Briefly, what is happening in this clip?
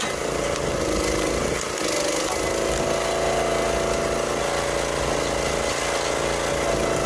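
Small gas engine of a 25-ton YardMax hydraulic log splitter running steadily while it splits maple rounds.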